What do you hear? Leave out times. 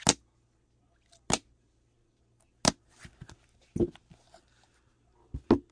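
Hard plastic card holders clacking as they are handled and set down one after another.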